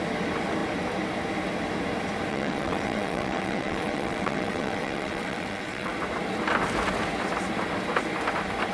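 Cabin noise of a Boeing 737-800 taxiing, heard from a window seat over the wing: the CFM56 engines' steady hum and rumble at taxi power. About two-thirds of the way through, a run of irregular clicks and knocks begins as the wheels roll over joints and lights in the taxiway pavement.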